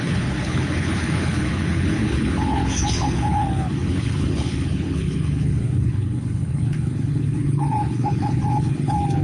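A dove cooing twice, each a short phrase of four or five notes ending in a longer falling note, the two phrases about five seconds apart. Under it runs a steady low rumble.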